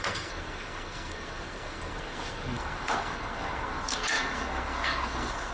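Sharp metallic clicks and knocks from a Honda S2000's rear driveshaft and exhaust being rocked by hand: a quick pair near the start, then several more in the second half. The short 'kon' knock is driveline play, which the mechanic reckons, if anything, points to driveshaft joints worn after 250,000 km.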